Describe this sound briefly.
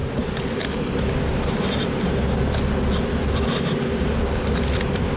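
Honeybees buzzing in a steady hum around an open hive, just shaken in from a package, with a low rumble underneath.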